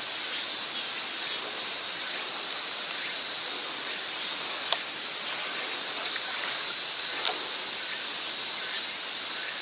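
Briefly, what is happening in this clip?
Steady high-pitched chorus of insects in summer vegetation.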